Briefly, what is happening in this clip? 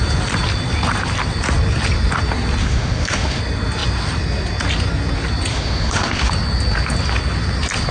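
Footsteps on a wet, slushy road: a run of faint, irregular steps and small clicks over a low rumble.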